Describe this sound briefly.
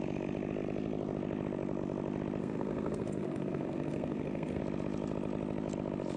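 Chainsaw cutting, its engine revving up and falling back again and again.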